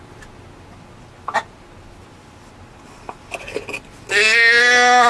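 A hand-held deer call sounded close by: one drawn-out, steady bleat lasting about a second near the end, used to call to passing deer. Before it come a few faint clicks and rustles and one short high blip.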